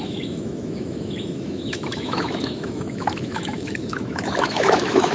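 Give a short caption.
Muddy water sloshing and splashing as a hand plunges a small die-cast toy car into a tub and swishes it about.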